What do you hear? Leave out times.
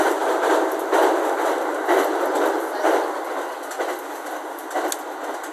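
Running noise heard inside a moving E231-series electric commuter train.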